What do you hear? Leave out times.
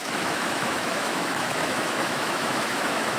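A large fish sizzling and crackling on a clay pot shard over a wood fire.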